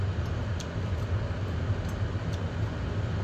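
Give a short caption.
Eating sounds, someone eating fried fish and rice with her fingers.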